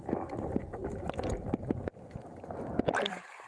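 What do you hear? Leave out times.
Sea water sloshing and gurgling, with scattered clicks and knocks.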